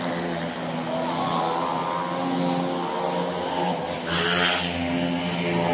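Several speedway motorcycles' single-cylinder methanol engines revving at the start, then a sudden louder, harsher rush a little under four and a half seconds in as they accelerate away from the start.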